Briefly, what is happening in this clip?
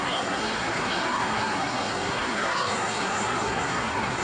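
Short bird calls and chirps scattered over a steady rushing background noise.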